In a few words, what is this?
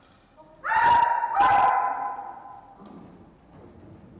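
dog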